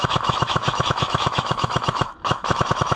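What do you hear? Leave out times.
Stock CZ Scorpion Evo airsoft SMG firing full-auto, a rapid, even stream of shots.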